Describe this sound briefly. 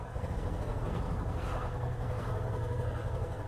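Motorcycle engine running steadily at low revs as the bike rolls slowly.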